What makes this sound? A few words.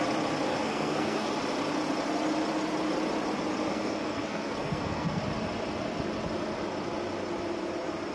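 van engine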